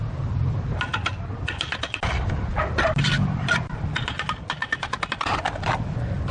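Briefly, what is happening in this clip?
Bricklayer's steel trowel tapping bricks down into wet mortar.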